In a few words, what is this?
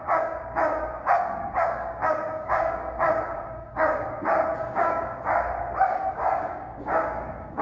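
dog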